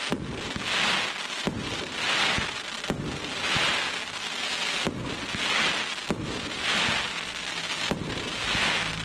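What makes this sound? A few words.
fireworks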